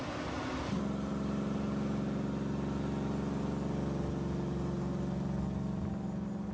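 Heavy truck's diesel engine running close by. A loud, steady engine note sets in about half a second in and holds without changing pitch.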